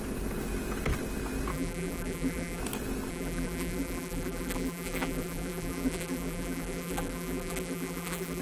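Scattered clicks of a computer mouse and keyboard: one sharp click about a second in, then fainter single clicks spread through, over a steady low hum.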